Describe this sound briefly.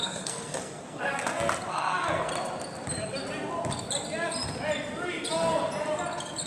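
Basketball being dribbled on a hardwood gym floor during play, with players' and spectators' voices and shouts echoing in a large gymnasium.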